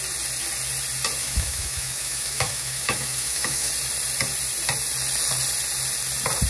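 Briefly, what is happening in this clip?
Steady sizzling of food frying, with a few sharp clicks and two dull knocks along the way.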